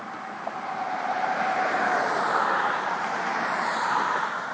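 A car driving past close by on a concrete bridge deck, its tyre and engine noise swelling to a peak about two to four seconds in and fading near the end.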